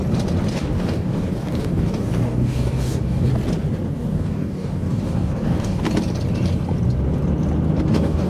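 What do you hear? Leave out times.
Moving vehicle's engine and road noise, a steady low rumble whose engine note shifts now and then.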